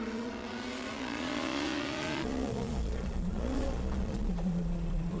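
Honda Civic Type R EK9's four-cylinder VTEC engine at high revs, accelerating with its note rising steadily for about three seconds. Then it is heard from inside the cabin: the engine note wavers over a low rumble, with a brief rise and fall in pitch partway through.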